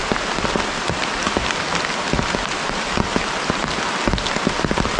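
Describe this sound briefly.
Steady rain falling through the forest, a continuous hiss thick with sharp ticks of drops striking close by.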